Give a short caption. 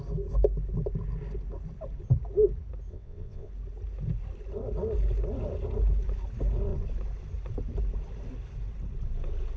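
Water rushing and splashing along the hulls of a Hobie Wave catamaran under sail, over a constant low rumble of wind on the boat-mounted camera's microphone, with occasional knocks.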